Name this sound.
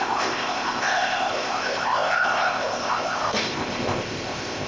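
players' shouts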